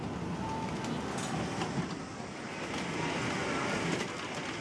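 An MTR C-Train's running noise heard from inside the car at a station platform: a steady mechanical noise, with a brief high tone about half a second in.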